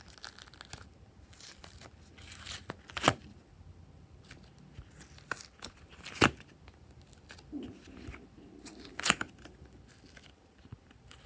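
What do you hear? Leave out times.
Soft modelling clay being pressed and peeled out of a flexible silicone honeycomb mould: irregular sharp crackles and clicks with soft crinkling between them.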